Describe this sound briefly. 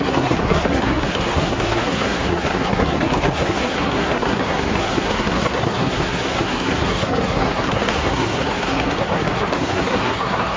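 A car driving at road speed, heard from inside the car: steady tyre and road noise with wind rushing over the microphone.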